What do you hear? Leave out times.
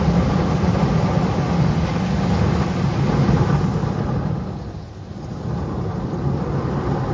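Automatic car wash machine running over the car, heard from inside the cabin.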